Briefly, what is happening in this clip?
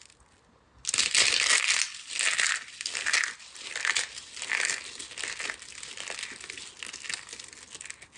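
Handfuls of broken hard soap pieces squeezed and crumbled between the fingers: crisp crunching and crackling.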